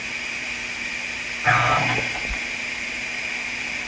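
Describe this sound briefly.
CNC mill axis servo motor driving the ballscrew through a timing belt in short indexed moves.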